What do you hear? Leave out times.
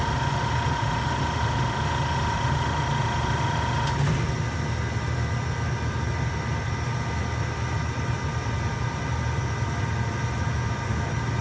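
Pizza oven running.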